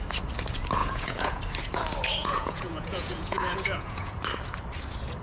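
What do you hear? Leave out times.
Pickleball paddles striking the hard plastic ball: sharp pops scattered throughout, sometimes several in quick succession. Indistinct voices run underneath.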